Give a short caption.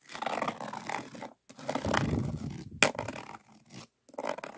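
Diamond-painting pen scraped and tapped over the rows of faceted resin drills on a finished canvas.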